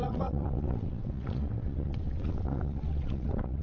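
Wind buffeting the microphone: a loud, steady low rumble. A voice is heard briefly at the very start.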